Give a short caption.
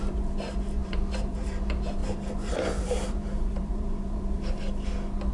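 A vernier height gauge scraping as its base slides on a metal marking table and its scriber scratches a mark on a gear.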